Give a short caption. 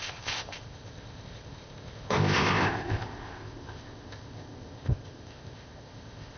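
Kitchen clatter as a roasted chicken is taken out of the oven and set down on the counter: light metal clinks and knocks.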